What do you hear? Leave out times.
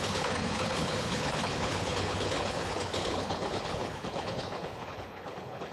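A JR Shikoku 2700-series diesel limited express passing.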